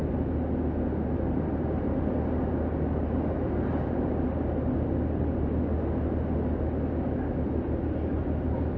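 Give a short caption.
Steady running noise heard inside a diesel passenger train under way: a low engine drone mixed with the rumble of wheels on rail.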